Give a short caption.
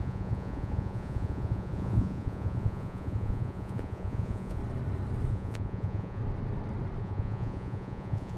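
Steady low rumble of a car driving, heard from inside the cabin.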